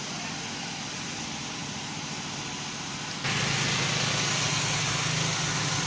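A speedboat's bank of four 250 hp outboard motors running, a steady engine drone with a low rumble. About three seconds in, it suddenly gets louder and hissier.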